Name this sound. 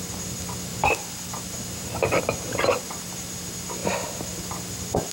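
teacups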